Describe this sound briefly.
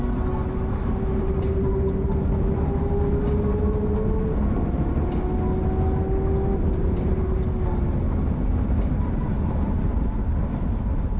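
BMW E36 320i Touring's 2.0-litre straight-six engine heard from inside the cabin at track speed, over road rumble and wind.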